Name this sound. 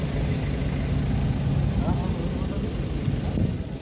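car engine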